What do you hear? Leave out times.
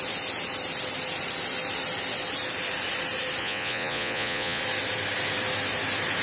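Multiblade block cutter's large diamond circular saw blades cutting through a granite block under a water-cooling spray. The sound is a steady, loud hiss with a high whine over it.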